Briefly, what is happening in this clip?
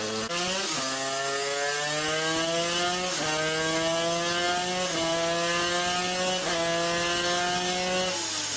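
Division 1 superkart's 250cc twin-cylinder two-stroke engine at full power on a rolling-road dyno. It revs up through the gears in rising steps, each cut short by a sudden drop in pitch at the upshift.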